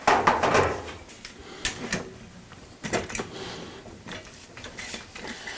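Dryer cabinet panel being handled and fitted back on: a scraping slide with a low rumble of just under a second near the start, then scattered light clicks and knocks of the panel and fittings.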